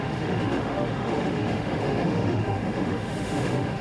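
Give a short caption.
Running noise of a JR West 221 series electric train heard from inside the passenger car: a steady rumble of wheels on rail throughout.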